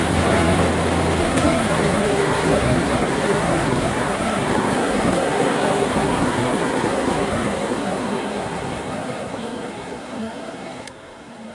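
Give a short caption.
Binks 34-inch tube-axial exhaust fan, belt-driven by a 5 HP three-phase electric motor, running at speed. It makes a loud, steady rush of air over a low motor hum.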